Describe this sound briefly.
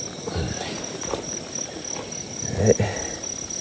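Insects chirring steadily in a high, even trill, with a few soft knocks and thumps in between.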